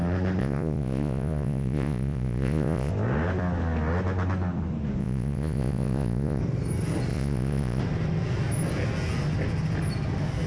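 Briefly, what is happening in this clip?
Engines of a large group of scooters and motorcycles running at low speed, several revving up and down at once, their rises and falls in pitch overlapping.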